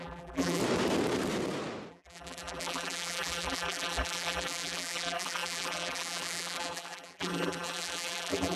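Fireworks hissing and crackling with dense showers of sparks, in several short stretches that cut sharply from one to the next.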